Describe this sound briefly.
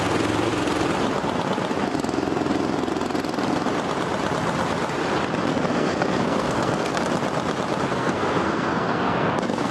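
Sustained automatic gunfire from machine guns firing tracer rounds into the night sky: a dense, unbroken rattle of many rapid shots.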